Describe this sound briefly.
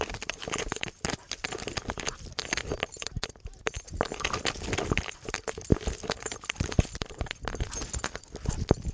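A dog running through dry grass and reeds, heard right at the camera strapped to its chest: a constant jumble of quick paw footfalls and dry stalks brushing and scraping over the camera housing.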